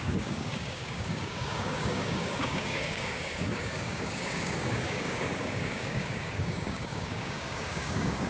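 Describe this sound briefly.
Surf washing onto a sandy beach, rising and falling, with wind buffeting the microphone.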